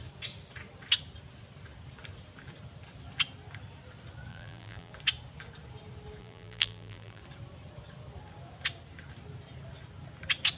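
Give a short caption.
Insects droning steadily at a high pitch.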